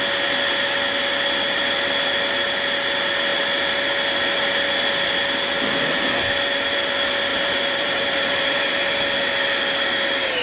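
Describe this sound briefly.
Premium Foil Pro electric balloon inflator, a cool-air blower with a foil adapter, running as it fills a foil balloon.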